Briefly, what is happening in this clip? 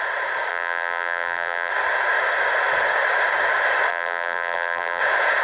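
Steady hiss of radio static from a railroad scanner in a pause between dispatcher transmissions, growing slowly louder.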